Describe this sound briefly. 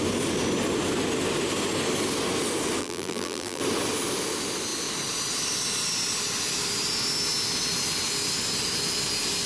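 Several Red Arrows BAE Hawk T1 jets running their Adour turbofan engines on the ground: a steady jet rush with a high-pitched turbine whine over it.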